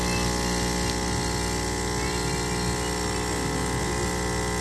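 Coffee machine's pump humming steadily as coffee streams out of it into the cups.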